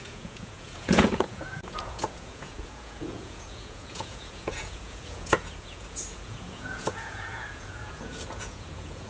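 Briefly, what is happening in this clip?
Eggplant being cut with a kitchen knife and the chunks dropped into a stainless-steel bowl: scattered knocks and clinks.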